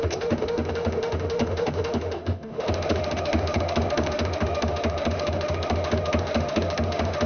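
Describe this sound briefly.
Electric sewing machine running a straight stitch through layered fabric, with rapid, even needle strokes.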